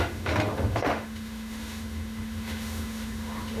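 Plastic sheet rustling as hamburger meat is pressed flat like a tortilla: three short rustles within the first second or so, then quiet handling over a steady low hum.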